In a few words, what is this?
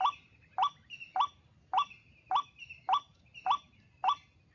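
bird call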